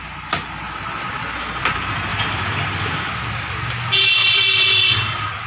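A motor vehicle passing on the road, its engine rumble building, with a single horn toot of about a second a little after four seconds in. Two short knocks come in the first two seconds.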